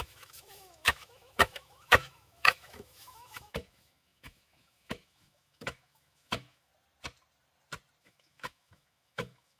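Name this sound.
chopping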